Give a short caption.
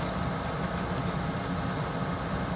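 Steady hum of a window air conditioner running, which the gunsmith calls kind of loud.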